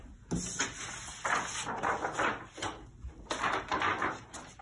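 Paper and fabric rustling in several short bursts as a sublimation pillowcase and its brown kraft protective paper are handled and turned over on a heat press.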